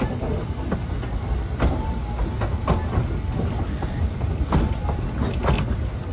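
East Broad Top narrow-gauge train rolling slowly on jointed track: a steady low rumble of wheels and running gear, broken by sharp metallic clanks at uneven gaps of about a second.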